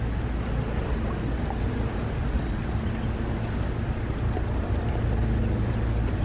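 Shallow stream water running over stones, a steady rushing noise with a low rumble underneath.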